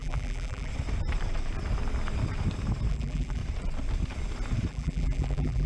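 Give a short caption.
Wind buffeting an action camera's microphone on a mountain bike riding fast downhill, a steady low rumble. Mixed in is the noise of knobby tyres over loose gravel and dirt.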